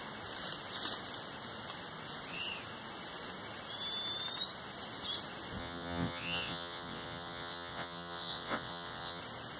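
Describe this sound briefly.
A steady, high-pitched insect drone.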